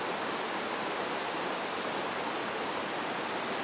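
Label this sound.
creek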